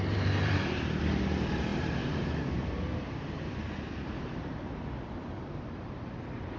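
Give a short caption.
Cars driving through a street intersection.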